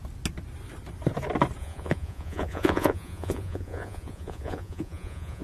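Handling noise from solar panel cables being pulled and positioned by hand: irregular knocks, clicks and rubbing, a few louder ones near the start and around the middle, over a steady low hum.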